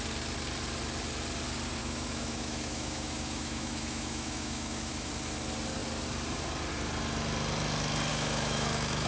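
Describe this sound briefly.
The PWP 500 pressure washer's gas engine runs steadily at constant speed, driving its 15 gpm pump, with a strong hiss from the surface cleaner's water jets on concrete.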